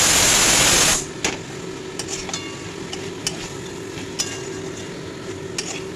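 A pressure cooker hissing loudly as it vents steam, cutting off about a second in. Then a spatula scrapes and clicks against an aluminium kadai, stirring frying onions and tomatoes over a light sizzle.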